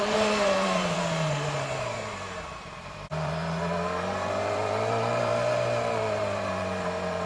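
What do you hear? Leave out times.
Yamaha R6 inline-four engine running under the rider.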